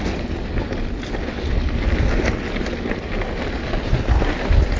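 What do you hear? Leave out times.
Mountain bike riding down a dirt singletrack: tyres rolling over gravel and roots with many small ticks and rattles from the bike.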